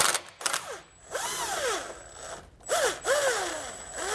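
Cordless power tool with an 18 mm socket backing out a corroded bolt in short trigger pulls, its motor whirring up and back down in pitch about five times.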